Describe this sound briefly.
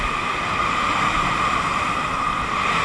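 Skis running fast over groomed snow with wind rushing over the microphone.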